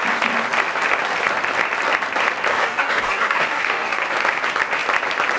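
Applause: a roomful of people clapping steadily, many hands at once.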